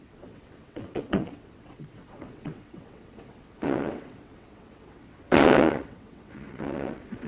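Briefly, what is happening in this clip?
Scattered gunfire of single shots and short bursts.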